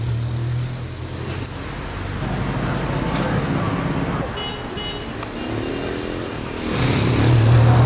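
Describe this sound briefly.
City street traffic: car engines running and passing.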